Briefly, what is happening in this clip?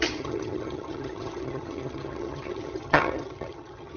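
Pot of chicken curry simmering and bubbling, with four sharp clinks of kitchenware.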